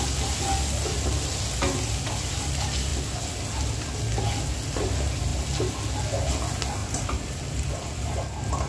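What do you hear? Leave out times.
Sliced onions frying in oil in a kadai, sizzling, while a wooden spatula stirs and scrapes the masala with scattered light knocks. Chilli and turmeric powder are being fried into the onion base (the kasha stage).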